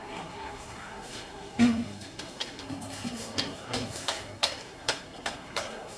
Biet Yisrael, Jerusalem - Children studying in Cheder
A small alley. Sound from window of children studying in Cheder and while glazier is crumbing a broken window above. Uploaded by Josef Sprinzak.
March 2015